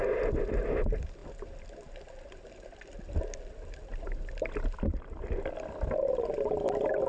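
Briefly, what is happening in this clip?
Water sloshing and gurgling around a camera carried underwater while snorkelling.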